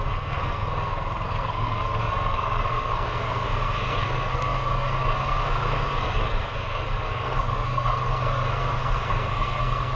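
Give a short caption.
Motorcycle engine running steadily while riding, mixed with an even rush of wind noise.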